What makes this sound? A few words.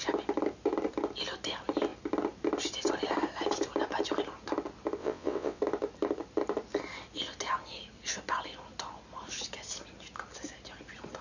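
tapping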